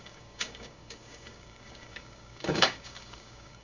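Light clicks and taps of hands handling the suspension parts and a screw of an RC car chassis on a workbench, with one louder, brief clatter about three seconds in.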